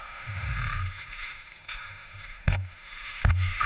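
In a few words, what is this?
shift lever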